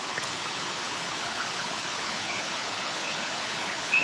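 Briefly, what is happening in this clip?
Steady rush of river water running over a small weir and rapids, with faint bird chirps and a few soft knocks.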